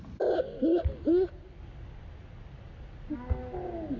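A girl's wordless shouts: a loud burst of short cries between about half a second and one and a half seconds in, then a softer drawn-out call near the end. A basketball thuds once on the pavement about a second in.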